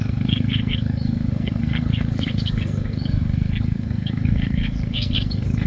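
Small boat's motor running steadily with a low drone while the boat moves through shallow water. Short high chirps come and go over it.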